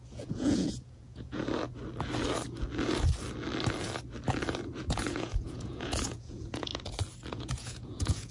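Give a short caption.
A spoon digging into and scooping loose cornstarch powder on a plate, making a run of soft crunches at an uneven pace, with a few louder ones.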